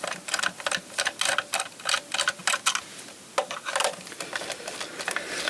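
Long-reach screwdriver turning a screw out of a plastic plug-in device housing: a run of irregular light clicks and ticks as the blade turns in the screw head and the hands regrip.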